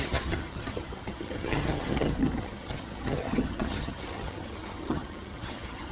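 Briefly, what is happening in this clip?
A cardboard shipping case being opened by hand: packing tape cut and pulled, with irregular knocks and scrapes of cardboard being handled.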